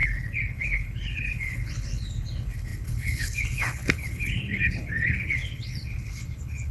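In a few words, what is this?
bird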